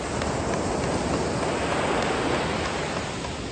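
Steady wind on the microphone and ocean surf, with a few faint taps of drumsticks on a practice pad.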